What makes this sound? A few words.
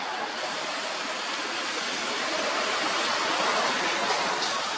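ambient noise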